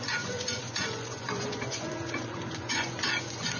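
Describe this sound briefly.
Chopped preserved mustard tuber (zha cai) sizzling in a hot nonstick frying pan while a utensil stirs and scrapes it around, with many quick clicks of the utensil against the pan.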